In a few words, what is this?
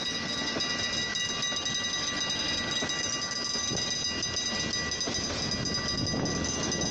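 passenger train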